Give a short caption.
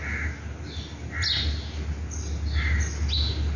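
Birds chirping and calling in the trees: many short, repeated calls, faint, over a low steady rumble.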